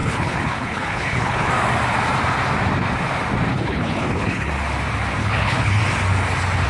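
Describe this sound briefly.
Steady freeway traffic noise: a constant rush of tyres on the road.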